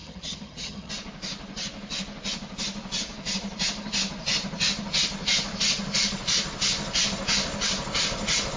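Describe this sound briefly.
Class 52 steam locomotive 52 8154 working a passenger train: its two-cylinder exhaust beats in a quick, even rhythm, getting steadily louder as it approaches.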